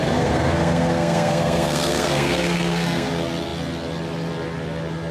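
Racing motorcycles accelerating hard past at high revs, loudest about two seconds in, then running on down the track a little quieter.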